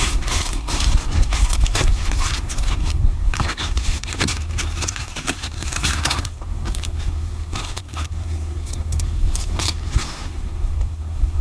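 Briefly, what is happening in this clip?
Scissors snipping through thin plastic bag wrapping, with the plastic crinkling and tearing: irregular sharp snips and rustles throughout.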